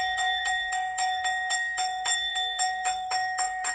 Sound effects > Other
Glass applause 11
A series of me recording multiple takes in a medium sized bedroom to fake a crowd. Clapping/talking and more original applause types, at different positions in the room. This glass applause series was done with different glasses and coffee spoons. With hindsight, I should have done some with water in them... Recorded with a Rode NT5 XY pair (next to the wall) and a Tascam FR-AV2. Kind of cringe by itself and unprocessed. But with multiple takes mixed it can fake a crowd. You will find most of the takes in the pack.